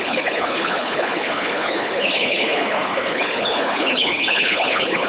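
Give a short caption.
Natural ambience: a steady high insect drone with many short bird chirps and calls scattered through it. It starts faint.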